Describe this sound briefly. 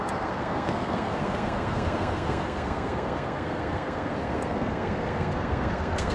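Steady rush of a fast-flowing river current, an even noise without pauses or changes.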